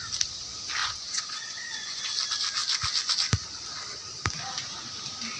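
Manual toothbrush scrubbing teeth in quick back-and-forth strokes, densest around the middle, with two sharp clicks shortly after.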